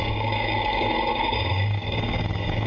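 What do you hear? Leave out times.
Sport quad ATV engines running and revving as the quads ride through loose sand. The engine note rises and falls several times.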